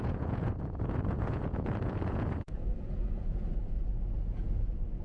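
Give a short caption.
Wind rushing over the microphone at an open side window of a moving Ram 2500 pickup, over the rumble of its Cummins diesel and tyres on the road.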